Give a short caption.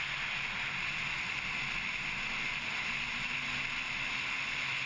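Porsche 911 Carrera S at speed, heard through a camera on its front hood: a steady rush of wind and road noise, with the rear flat-six engine faintly audible.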